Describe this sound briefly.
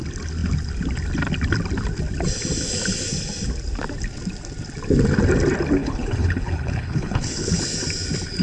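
Scuba diver breathing through a regulator underwater.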